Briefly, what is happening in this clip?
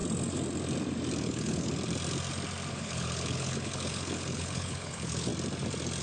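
Eicher 551 4WD tractor's three-cylinder diesel engine running steadily under load while it pulls a cultivator through ploughed soil, with a steady rushing noise over the low engine hum.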